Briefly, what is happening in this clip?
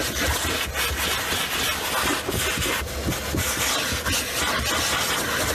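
Vacuum cleaner running while its hose nozzle is drawn over ribbed boot carpet, a steady rush of sucked air with uneven scraping and rubbing as the nozzle drags across the ridges.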